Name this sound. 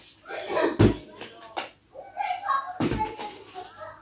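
child and balls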